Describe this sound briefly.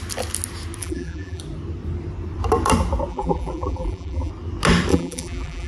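Small clicks and crinkles of a drink package being handled.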